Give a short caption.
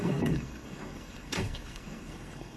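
Maruti Suzuki Alto K10's windshield wipers, fitted with a new 21-inch Bosch Eco blade, sweeping back and forth: the wiper motor whines up and down with each stroke, with a few steadier, higher whines in between.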